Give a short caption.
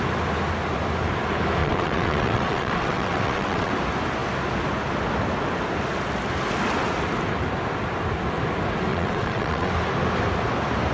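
Ocean surf on a sandy beach.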